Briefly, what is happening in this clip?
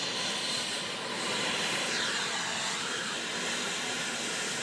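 Steady rushing hiss of a MAP gas hand torch flame heating a copper pipe joint for brazing, its tone sweeping slowly up and down now and then.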